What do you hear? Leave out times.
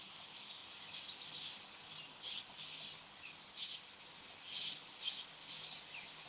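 Steady, high-pitched chorus of insects buzzing without pause, with short faint chirps scattered over it.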